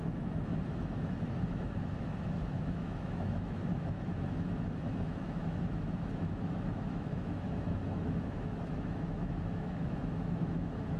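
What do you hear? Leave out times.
Steady engine and tyre hum of a car driving along a paved road, heard from inside the cabin.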